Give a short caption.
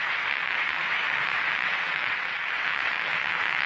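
Audience applauding steadily, heard on an old 1942 radio broadcast recording.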